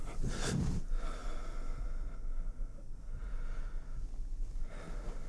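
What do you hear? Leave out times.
A person breathing heavily.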